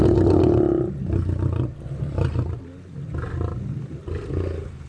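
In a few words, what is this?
lion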